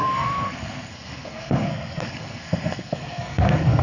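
Fireworks: aerial shells bursting overhead. There are two heavy booms with a rumbling tail, about two seconds in and near the end, and a sharp crack between them.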